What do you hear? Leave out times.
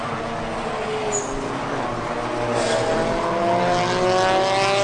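A pack of GT200-class touring race cars at full racing pace, several engine notes overlapping and revving up and down.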